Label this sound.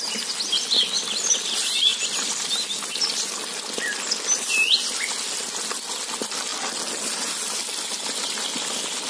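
frying oil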